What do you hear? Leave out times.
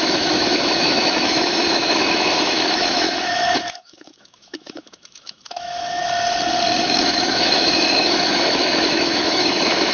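Milling machine drilling and boring out a chimney hole in a metal locomotive smoke box: the spindle runs with a steady whine over cutting noise.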